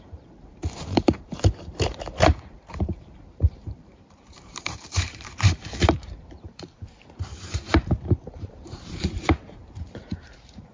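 Bushcraft knife cutting through vegetables by hand: short crunchy slicing sounds in three bursts, with a few sharp knocks of the blade, the loudest about two and a half seconds in.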